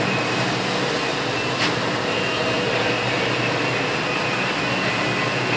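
Steady background hiss and hum of an auto repair shop, with one faint click about one and a half seconds in.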